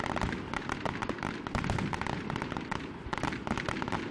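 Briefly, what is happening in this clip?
Fireworks display: aerial shells bursting in a rapid, dense barrage of bangs.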